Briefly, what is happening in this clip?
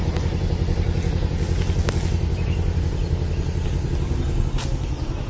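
A steady low motor rumble runs throughout.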